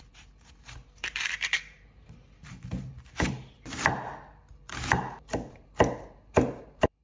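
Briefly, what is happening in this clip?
Chef's knife chopping a bell pepper on a thick wooden board.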